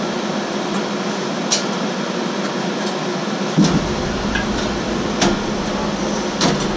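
Screws being worked by hand with a screwdriver into a server rack's mounting rail: a few light metal clicks and one sharper knock about halfway through, over the steady hum of running fans.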